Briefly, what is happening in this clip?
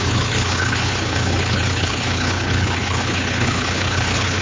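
Mahindra Yuvo 575 DI tractor's four-cylinder diesel engine running steadily under load, pulling a heavily overloaded trolley of soil, with a faint steady whine above the engine note.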